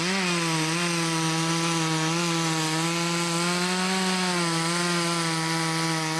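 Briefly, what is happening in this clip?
Dolmar 7900 big-bore two-stroke chainsaw revving, its pitch sweeping down between blips.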